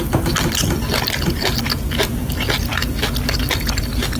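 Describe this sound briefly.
Close-up crunchy chewing of raw long bean salad (Lao thum maak thua).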